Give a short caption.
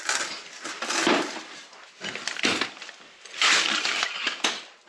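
Several irregular knocks and scrapes of hardware being worked by hand as a snowplow mount bracket is fitted under a UTV's front end, a part that doesn't seem to fit quite right.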